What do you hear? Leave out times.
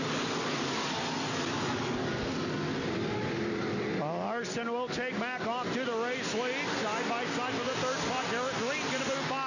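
A pack of dirt-track stock cars racing, many V8 engines running together at speed.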